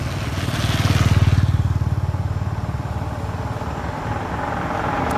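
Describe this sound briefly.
Motorbikes and small vans driving past on a paved road. Three pass one after another, each engine swelling in loudness and fading away.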